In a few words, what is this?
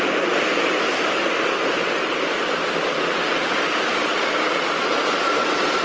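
water deluge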